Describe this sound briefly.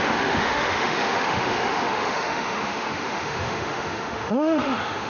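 Wind buffeting the microphone of a moving electric scooter, over traffic and tyre hiss on a wet road.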